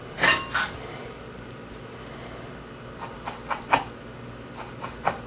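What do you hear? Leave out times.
Small hard tools clicking and clinking on a workbench as they are picked up and handled.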